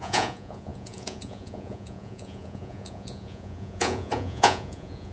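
Metal clinks of kitchen utensils against a steel kadai: one sharp clink about half a second in, then three more close together near the end, over a low steady hum.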